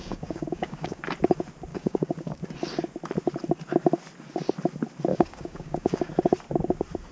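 Footsteps on rock and grass with gear and clothing rubbing close to a body-worn camera's microphone, heard as a rapid, uneven run of soft knocks and scuffs.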